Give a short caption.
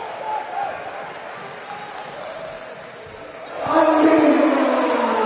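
Basketball game sound in an arena: a ball dribbling on the hardwood court under crowd murmur.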